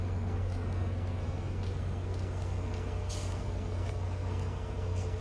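Asphalt (bitumen) spray truck's engine running with a steady low hum, with a few short hissing bursts now and then.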